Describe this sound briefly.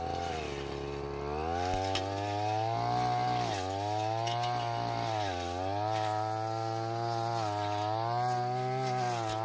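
Stihl brush cutter's small petrol engine, revving up and down in quick repeated swells as it cuts through scrub and grass.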